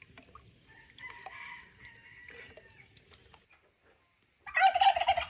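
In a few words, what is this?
turkey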